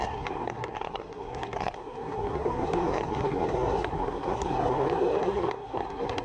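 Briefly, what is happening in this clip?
Road bicycle rolling at race speed in a pack: steady tyre-on-pavement and wind noise picked up by a handlebar-mounted GoPro, with a wavering hum that rises and falls slightly.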